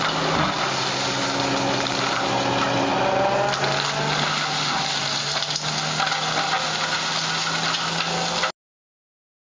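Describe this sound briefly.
Walking excavator's diesel engine running under load while its hydraulic mulching head grinds down a standing tree trunk.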